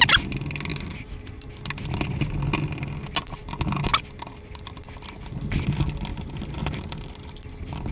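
Screwdriver working out the small metal screws from a neutral safety switch's cast casing: scattered sharp metallic clicks and clinks, about eight in all, over soft rubbing and handling of the part.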